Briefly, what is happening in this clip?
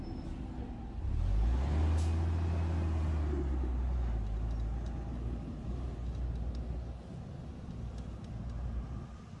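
Street traffic.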